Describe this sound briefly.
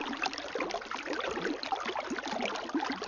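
Gentle lake waves: a steady wash of many small splashes and trickles, even throughout with no large surges.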